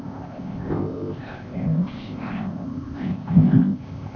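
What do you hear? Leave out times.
New Zealand sea lions calling in a colony.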